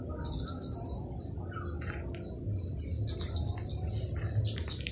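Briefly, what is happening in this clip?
Flowerpecker (burung cabai, kemade) calling in short, fast trills of high, thin ticking notes.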